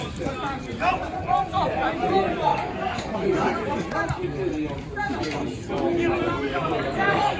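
Indistinct chatter of several voices talking at once, with no clear words, the steady talk of spectators at the touchline.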